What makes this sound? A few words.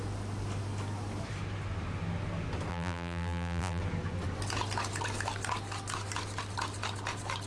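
egg beating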